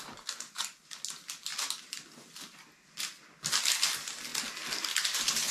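Foil wrapper of a Pokémon card booster pack crinkling as the pack is opened and handled, in two spells of crackling, the longer one starting about three and a half seconds in.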